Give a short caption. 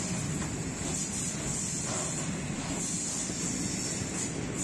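Freight train of open-top gondola wagons rolling past: a steady rumble of wheels on rail with clatter from the rail joints.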